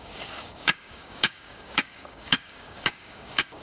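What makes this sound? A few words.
hammer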